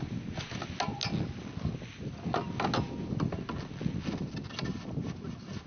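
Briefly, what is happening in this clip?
Hang glider leading-edge tubes knocking and clinking against each other as they are handled and sorted. There are several sharp clinks.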